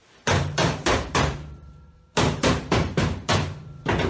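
Hammer blows, in two runs: four quick strikes about half a second in, then five more after a pause, about three a second.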